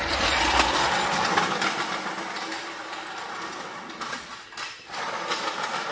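Floor jack's wheels rolling across a concrete floor with a person riding on it, a steady noise that starts sharply just after the beginning and breaks off briefly about four and a half seconds in.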